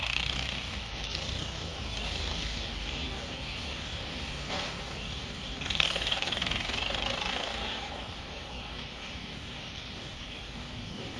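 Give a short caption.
Engines of a line of vintage John Deere and Farmall tractors running at low speed as they drive past one after another, a steady low engine sound throughout.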